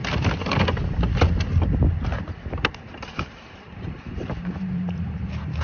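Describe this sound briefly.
McDonald's cardboard burger box being handled and opened by hand.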